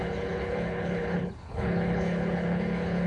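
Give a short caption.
Motor of an RC model container ship running steadily, heard close up from on board, with a high whine over a lower hum.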